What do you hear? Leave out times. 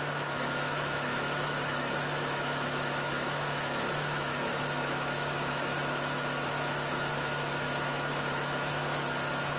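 Honda EU2000i inverter generator running on propane.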